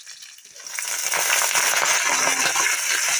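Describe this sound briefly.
Hot oil sizzling in a small metal kadai as ingredients go in and are stirred.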